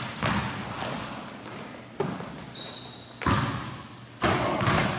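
Basketball bouncing on a gym floor: a few irregularly spaced sharp knocks, echoing in the hall, with short high-pitched sneaker squeaks on the court.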